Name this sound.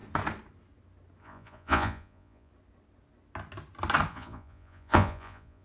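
vacuum cleaner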